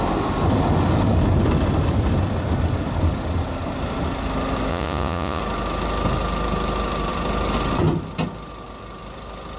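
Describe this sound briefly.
Intake sound of a Chevrolet Corsa 1.4 four-cylinder engine breathing through an open cone air filter.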